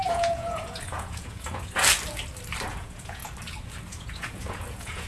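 Water running from a tap and splashing over passion fruit being rubbed clean by hand, dripping into a basin below, with a single sharp splash or knock about one and a half seconds in.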